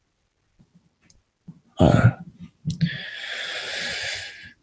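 A man's voice, not speaking: a sharp breath in about two seconds in, then a long sighing breath out lasting about a second and a half.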